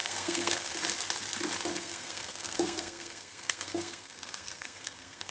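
Wooden spatula stirring green peas in a non-stick frying pan: a few soft knocks against the pan about once a second, over a light crackle of the peas roasting in a little oil. It fades near the end.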